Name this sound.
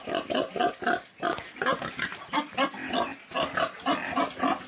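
pig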